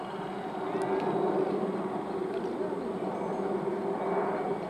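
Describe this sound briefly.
WAP-7 electric locomotive approaching at speed with a steady hum.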